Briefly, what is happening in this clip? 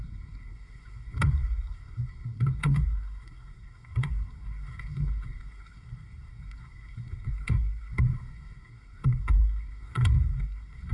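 J/24 sailboat moving through choppy water under sail.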